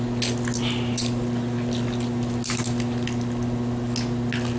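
Wet squishing, clicking and crackling of boiled seafood (crawfish and shrimp) being peeled and eaten by hand, in scattered short snaps, over a steady low hum.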